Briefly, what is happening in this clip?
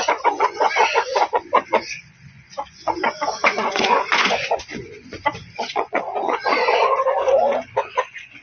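Chickens clucking in a continuous chatter.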